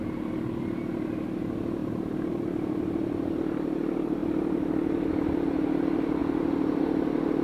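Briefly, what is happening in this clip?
Diesel locomotive engine running with a steady drone that grows gradually louder as it approaches.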